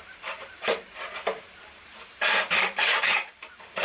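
Hand back saw cutting PVC pipe in a plastic miter box: a few separate strokes, then quick, steady back-and-forth sawing from about halfway.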